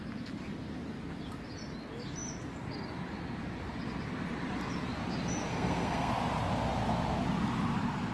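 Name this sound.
traffic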